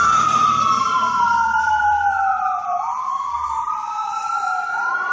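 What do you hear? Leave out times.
Fire engine driving past with its wail siren sounding: two siren tones sweep slowly up and down out of step over a low engine rumble.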